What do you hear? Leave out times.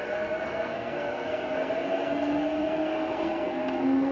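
Running sound inside the motor car of a JR East E233-2000 series electric train, as the train pulls away and accelerates. The traction motor and inverter whine climbs steadily in pitch over the rumble of the wheels on the rails, getting louder as the train gathers speed.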